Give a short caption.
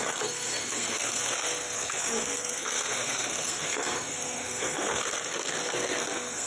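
Vacuum cleaner running over carpet: a steady motor whine with a rushing hiss of air, while crumbs and small bits of debris click and rattle as they are sucked up, at irregular moments.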